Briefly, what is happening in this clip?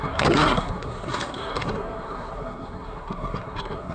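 Car in motion on a snowy, rutted road, with road rumble and small knocks and rattles.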